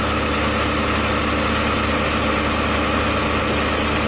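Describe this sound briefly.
Diesel engine of a John Deere 7530 tractor, a six-cylinder, running steadily while the tractor sits stuck deep in mud with a plough behind it.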